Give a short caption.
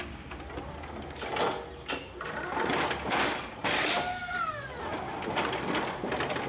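Electric pallet stacker working.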